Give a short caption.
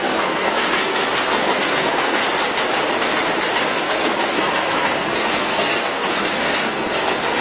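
R160A New York City subway train running out of an elevated station.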